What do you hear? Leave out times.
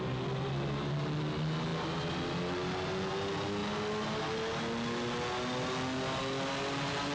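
BMW E46 M3's S54 3.2-litre straight-six making a full-throttle power run on a chassis dyno.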